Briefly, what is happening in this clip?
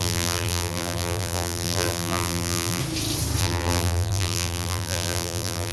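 Water from a garden hose spraying onto a motorcycle, a steady hiss and splash as the stream hits the engine, rear wheel and exhaust and runs onto the floor.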